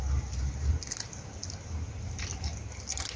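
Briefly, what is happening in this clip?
Cats crunching dry kibble.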